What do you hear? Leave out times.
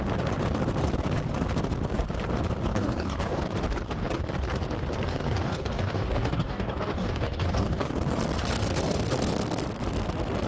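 Steady low vehicle rumble with wind noise on the microphone.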